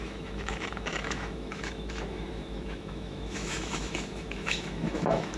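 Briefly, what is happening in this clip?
Stiff paper petals rustling and crinkling as they are handled, glued and pressed into place on a large paper flower, with now and then a short, louder crackle of the paper.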